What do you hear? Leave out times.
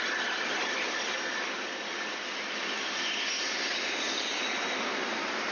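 Narrow-gauge passenger cars of a diesel-hauled train rolling over a trestle bridge: a steady rumble and clatter of wheels on rail.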